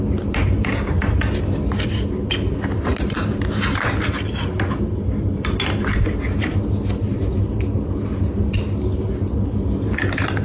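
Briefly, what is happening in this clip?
Plastic LEGO bricks and plates clicking as they are pressed together and handled, in irregular sharp clicks and small rattles with pauses between them.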